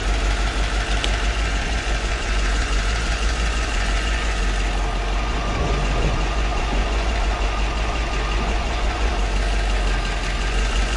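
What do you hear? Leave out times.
1992 Corvette's V8 engine idling steadily with a miss: the idle is not smooth, the sign of a misfire that has not yet been traced.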